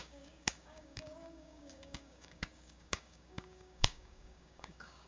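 Oracle card deck being shuffled in the hands: sharp card clicks about twice a second, with one louder slap about three and a half seconds in.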